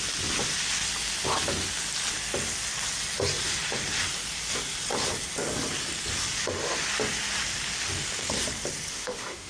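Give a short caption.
Chicken liver and vegetables stir-frying in a wok: a steady sizzle, with the spatula scraping and knocking against the pan many times as it tosses the food.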